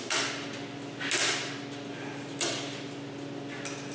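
A few sharp knocks and clacks of hand tools and boards being handled on a wooden workbench, the loudest about a second in with a short ringing tail, then a few light ticks. A steady low hum runs underneath.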